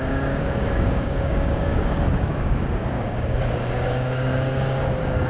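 Motorcycle engine running under way at a steady road speed, its note easing slightly, with wind rush over the helmet-mounted camera.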